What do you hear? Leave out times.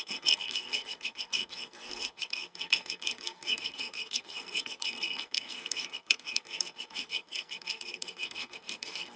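Almonds, walnuts and sesame seeds being stirred with a spoon in a dry frying pan: rapid scraping and rattling strokes as the nuts and seeds slide over the pan, dry-toasting on low heat.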